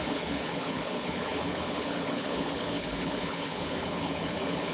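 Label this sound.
blender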